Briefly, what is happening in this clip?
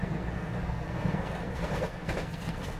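Electric commuter train (KRL electric multiple unit) running along the track, heard from the front cab: a steady low rumble with scattered sharp clicks of the wheels over the rails.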